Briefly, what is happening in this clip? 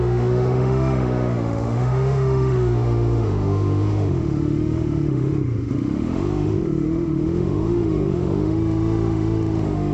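MRF 140RC pit bike's four-stroke 140 cc single-cylinder engine running under load through mud, the revs rising and falling repeatedly as the throttle is opened and closed.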